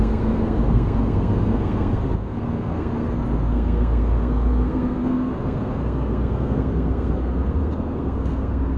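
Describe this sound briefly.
Street ambience dominated by a motor vehicle engine running nearby.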